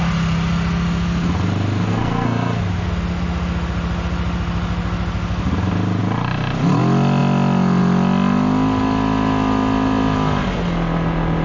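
Side-by-side UTV engine running steadily, then revving up about six and a half seconds in and holding the higher speed for a few seconds before dropping back.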